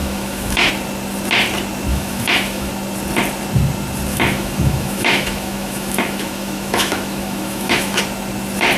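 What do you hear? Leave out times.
Small kitchen knife slicing a banana into rounds on a plastic cutting board.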